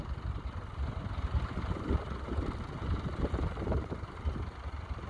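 Massey Ferguson 35 tractor engine running steadily with a rough, fast pulsing chug as it pulls a plough through the soil.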